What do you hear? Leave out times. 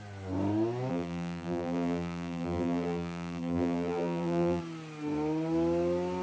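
Kubota DB262 brush cutter's 26 cc two-stroke engine revving with the blade spinning.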